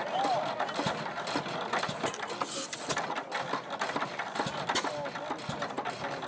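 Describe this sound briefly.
Economy 4 HP hit-and-miss gas engine running, with a steady clatter of clicks and knocks from its moving parts.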